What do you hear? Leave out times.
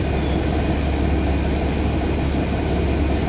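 On board a 2012 NABI 40-SFW transit bus, its Cummins ISL9 diesel engine running: a steady low drone inside the cabin.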